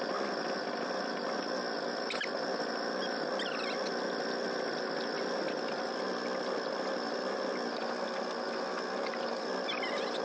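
Small boat motor running steadily with a buzz like a fly. A few short squeaks and chirps sound over it, one about two seconds in and several near the end.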